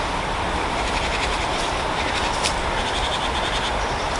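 Steady outdoor background noise with a few faint, short rustles of undergrowth underfoot.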